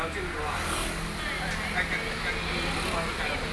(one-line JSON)
{"title": "Ln., Sec., Zhongyang N. Rd., Beitou Dist. - Puja", "date": "2013-08-24 11:36:00", "description": "Puja, Sony PCM D50 + Soundman OKM II", "latitude": "25.14", "longitude": "121.49", "altitude": "17", "timezone": "Asia/Taipei"}